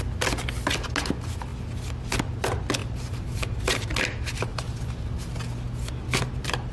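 A deck of tarot cards being shuffled by hand: irregular crisp snaps and clicks of the cards, coming in short flurries with pauses between.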